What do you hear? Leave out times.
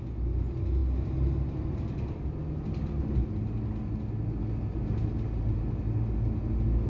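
Inside a Volvo B12BLE diesel city bus under way: the engine and drivetrain running with road rumble, the engine note shifting as the bus changes speed.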